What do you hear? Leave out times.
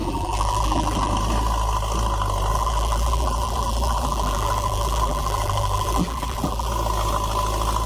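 JCB 3DX backhoe loader's diesel engine running under load as its front bucket digs into a pile of soil and rock and lifts, a steady whine above the engine's low drone.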